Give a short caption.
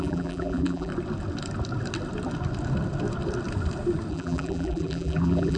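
Underwater ambient noise picked up by a diving camera.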